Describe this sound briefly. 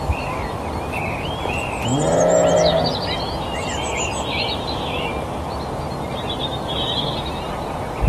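Small birds chirping and singing throughout.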